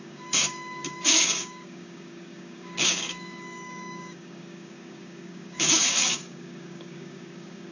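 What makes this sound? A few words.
RC car motor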